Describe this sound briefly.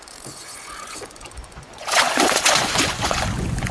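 Wind and water noise around a small boat while a hooked barramundi is fought on rod and reel.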